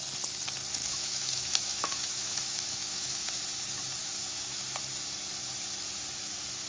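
Chopped onions sizzling steadily in hot oil in a nonstick pan as they are tipped in from a bowl, with a few light clicks and taps scattered through.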